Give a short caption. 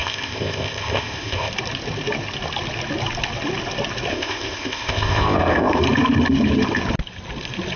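Scuba diver's breathing recorded underwater.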